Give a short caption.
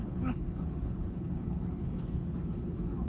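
Cabin noise of an Airbus A330neo taxiing: the steady hum of its Rolls-Royce Trent 7000 engines at low thrust.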